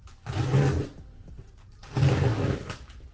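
Box cutter blade slicing through packing tape and cardboard on a large shipping box: two cutting strokes, each under a second, about a second and a half apart.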